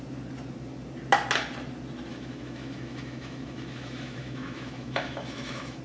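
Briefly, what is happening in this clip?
Metal flour sifter being worked over a mixing bowl, giving soft metallic scraping and rattling as flour is sifted.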